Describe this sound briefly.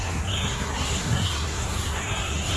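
Outdoor ambience.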